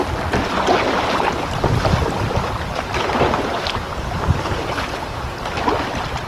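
Kayak paddle strokes dipping into a river, splashing on alternating sides, with water running along the kayak's hull. A single louder thump comes near the end.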